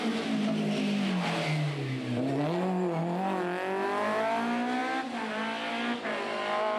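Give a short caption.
Historic rally car engines driven flat out through mountain hairpins. The pitch climbs and drops again and again with gear changes and lifts off for corners.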